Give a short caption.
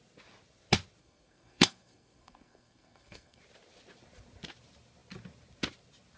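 Handling noise: scattered sharp taps and clicks, about five loud ones at irregular intervals with fainter ones between, as hands move plush toys about and knock the recording phone.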